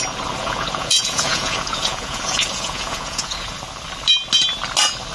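Curry gravy simmering and bubbling in a pan, with sharp metal clinks of a spoon against the pan. Three louder clinks come close together near the end.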